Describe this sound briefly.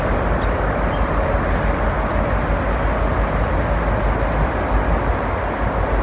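EMD SD60E diesel locomotives at the head of a loaded coal train working under power as they approach, a steady rumble with a faint hum that slowly grows louder.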